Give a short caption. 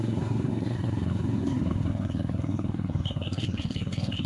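Motorcycle engine idling loudly with an even, fast throb.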